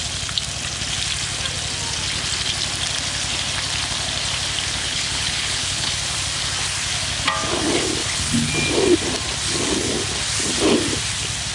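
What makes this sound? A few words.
frying food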